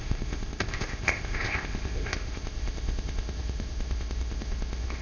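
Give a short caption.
A few light clicks and clinks.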